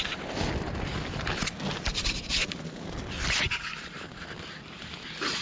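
Wind buffeting the tent fabric and the microphone, with rustling and a few sharp knocks, the loudest about three and a half seconds in; it eases after about four seconds.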